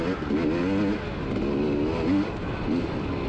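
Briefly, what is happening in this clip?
Dirt bike engine revving up and easing off over and over as it is ridden along rough singletrack.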